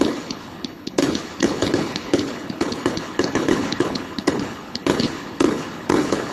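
Fireworks launching and bursting overhead: a quick, uneven string of sharp bangs, some coming two or three close together.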